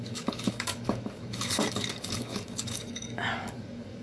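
Close-up handling sounds of cross-stitch work: small clicks and ticks of a needle and floss being worked over stiff aida fabric, with one sharper click a little under two seconds in and a brief soft rustle near the end.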